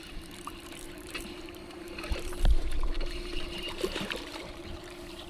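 Handling and rubbing noise on a body-worn camera as a spinning rod is worked and a fish is brought to the bank, with one loud bump about two and a half seconds in. A steady low hum runs underneath.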